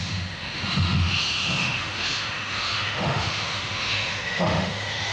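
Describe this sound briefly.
Steam locomotive working.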